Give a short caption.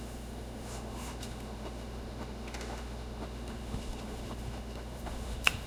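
A person chewing a bite of a deep-fried burrito with a crispy Hot Cheeto crust: soft, close-miked crunching and mouth sounds.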